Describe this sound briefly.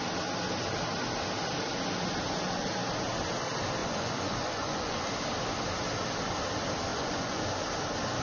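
Steady rushing noise of jet engines and airflow inside an aircraft cockpit in flight, unchanging throughout, with faint steady hums beneath it.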